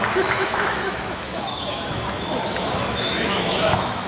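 A basketball bouncing on a gym floor, with the knocks of the bounces over indistinct voices of players and spectators, all sounding in a large gym hall.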